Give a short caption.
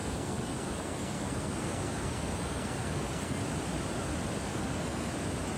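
Sea surf breaking and washing up a sandy beach: a steady rushing noise.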